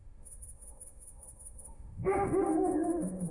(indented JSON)
{
  "title": "Pod Lipą, Borsuki, Poland - (835b AB) Crickets into dogs",
  "date": "2021-08-21 01:10:00",
  "description": "Overnight recording caught an interesting transition from crickets to dogs barking (no edit has been made).\nRecorded in AB stereo (17cm wide) with Sennheiser MKH8020 on Sound Devices MixPre6-II",
  "latitude": "52.28",
  "longitude": "23.10",
  "altitude": "129",
  "timezone": "Europe/Warsaw"
}